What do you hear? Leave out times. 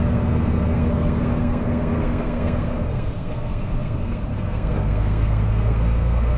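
Peterbilt truck's diesel engine pulling steadily under way, heard from inside the cab with road noise.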